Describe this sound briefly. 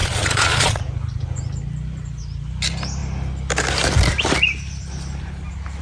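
Bromeliad leaves rustling in several short bursts as a hand handles the plants, over a steady low rumble on the microphone.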